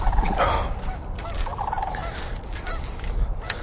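Several short bird calls in the distance, repeating irregularly, over wind buffeting the microphone.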